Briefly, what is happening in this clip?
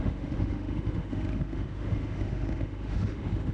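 Outboard motor on an inflatable boat running steadily: a low rumble with a faint even hum.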